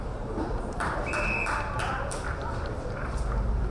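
Outdoor field sound at an Australian rules football match: a steady background bed with voices, then a cluster of sharp smacks or claps starting about a second in, as a high ball is contested. A brief, steady high whistle sounds in the middle of them.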